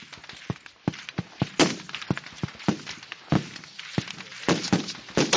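Rifle shots along a firing line: many rifles going off at irregular times, about three a second. Some shots are loud and sharp with a short echo, others fainter and farther off.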